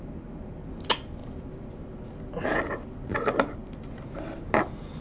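Small parts and the microscope body being handled on a worktable: a sharp click about a second in, a short cluster of clicks and scraping around the middle, and another click near the end.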